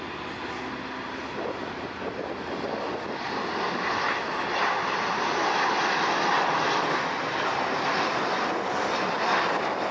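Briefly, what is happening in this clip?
Wide-body jet airliner's engines passing close by.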